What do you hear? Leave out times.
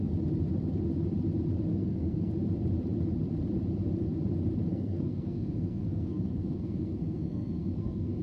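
Airliner cabin noise during the climb after takeoff: a loud, steady engine and airflow rumble.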